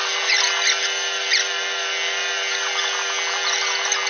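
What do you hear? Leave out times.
Pneumatic impact wrench running almost without a break, hammering on the threaded rod of a sleeve-installing tool to press a cylinder repair sleeve into an engine block bore.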